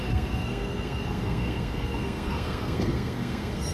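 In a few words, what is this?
train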